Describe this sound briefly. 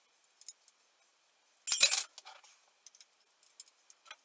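Metal hand tools clinking during engine dismantling: light scattered ticks and clicks of a spanner working on the cylinder barrel.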